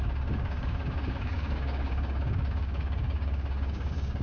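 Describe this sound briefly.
Small fishing boat's engine idling, a steady low drone.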